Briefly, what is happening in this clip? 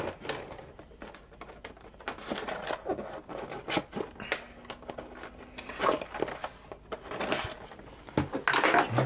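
Cardboard and plastic action-figure packaging being handled and opened with scissors.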